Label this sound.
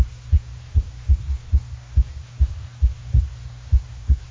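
thumps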